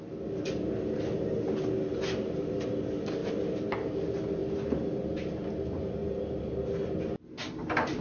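A steady mechanical rumble with a droning hum of several held tones and a few sharp clicks; it cuts out abruptly for a moment near the end and then resumes.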